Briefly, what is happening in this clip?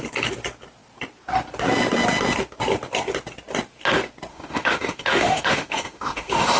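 A spoon stirring and scraping body-wash-and-salt slime in a bowl, making faint, irregular clicking and scraping strokes with a couple of short pauses.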